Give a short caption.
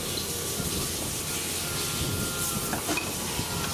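Hydraulic breaker hammer on a battery-electric CMX18 mini excavator pounding concrete in a rapid, steady rattle of blows.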